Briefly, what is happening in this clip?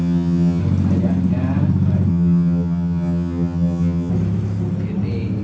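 A steady low engine hum, like a motor vehicle running, with faint voices underneath.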